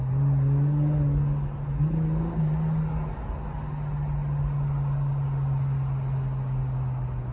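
Infiniti Q50's twin-turbo V6 heard from inside the cabin under light throttle in traffic: a steady low drone over road noise, its pitch stepping up slightly twice in the first three seconds, then holding level.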